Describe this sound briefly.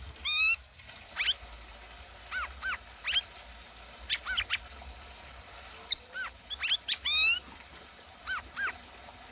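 Cucak rawis songbird singing: sharp whistled notes and quick runs of falling chirps, with short pauses between phrases, over a faint low hum.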